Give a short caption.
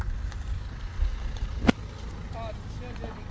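Wind buffeting the microphone, an uneven low rumble, with faint distant voices.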